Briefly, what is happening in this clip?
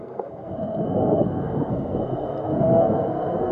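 Razor MX500 electric mini dirt bike pulling away and riding.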